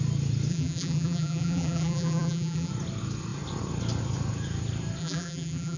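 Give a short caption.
Open-air field ambience: a steady high-pitched insect drone with scattered short bird chirps over a low rumble.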